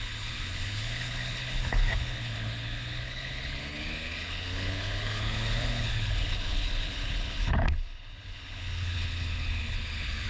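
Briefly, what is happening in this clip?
Motorcycle engine pulling away and easing off in slow traffic, its pitch rising and falling several times as it accelerates and slows, over steady road and wind noise.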